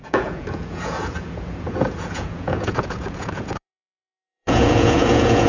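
A scrub plane taking several shaving strokes across a board to rough out its twist. After a brief cut to silence, a thickness planer runs steadily, louder than the planing, with a few held tones in its sound.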